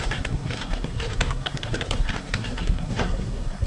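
Typing on a computer keyboard: a quick, uneven run of keystroke clicks that stops a little past three seconds in.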